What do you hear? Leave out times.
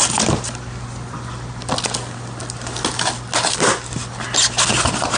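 A blade cutting through the packing tape and cardboard seam of a shipping box.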